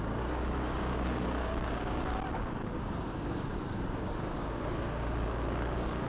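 Go-kart engine running at speed, loud and continuous, with its pitch rising as it accelerates about a second in and again at the very end.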